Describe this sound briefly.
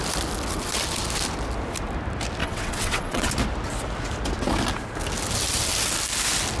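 Handling noises from a tabletop Dobsonian telescope and its packaging being set up by hand.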